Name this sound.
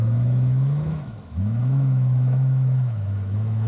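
SUV engine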